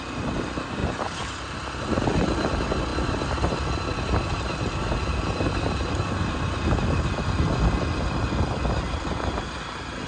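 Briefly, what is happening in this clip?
Motorcycle being ridden along a rough gravel road: engine running under steady road and wind noise.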